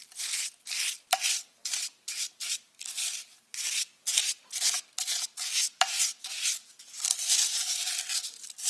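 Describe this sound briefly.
Wooden spoon stirring biscuit crumbs and melted butter in a glass bowl.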